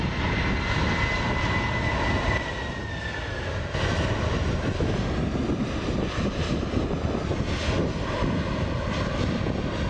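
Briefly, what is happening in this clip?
Airbus A300 cargo jet's turbofan engines running as the plane rolls, a high whine over a low rumble.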